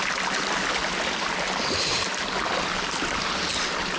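Shallow rocky stream running and burbling over stones, heard close up.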